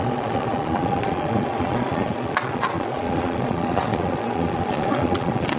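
Plastic moulding machine running: a dense, steady mechanical noise with a steady high whine that cuts off near the end. A few sharp clicks sound over it.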